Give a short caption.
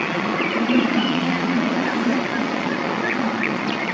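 Outdoor ambience: a steady background rush with birds chirping and calling on and off throughout.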